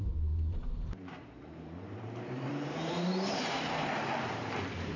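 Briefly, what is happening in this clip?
A 1994 Toyota Supra's straight-six engine revving and pulling away, its pitch climbing and dropping again and again as it accelerates.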